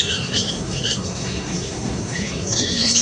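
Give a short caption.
White-throated laughingthrushes calling: a busy run of short high chirps and whistles.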